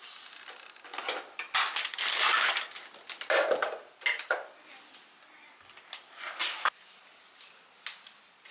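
Stacked ceramic bowls, plates and a mug clinking and clattering as they are handled and set down on a floor, with irregular knocks and scraping. The sharpest knock comes about six and a half seconds in.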